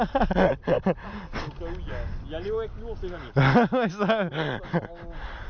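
Men's voices talking and laughing over a low, steady rumble.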